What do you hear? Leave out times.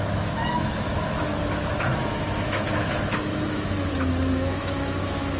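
Cat 320 hydraulic excavator's diesel engine running steadily under load, its hydraulic whine shifting in pitch as the boom and bucket work. A few sharp knocks and clatters.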